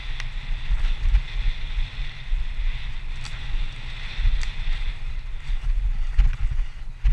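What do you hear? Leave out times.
Wind buffeting a camera microphone on a mountain bike riding fast down a dirt trail, over a continuous rumble of tyres on the ground and occasional knocks as the bike hits bumps.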